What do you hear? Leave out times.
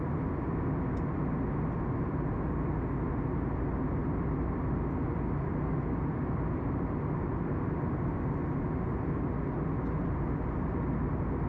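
Steady cabin noise inside an Airbus A321neo: an even, unbroken roar of engines and airflow.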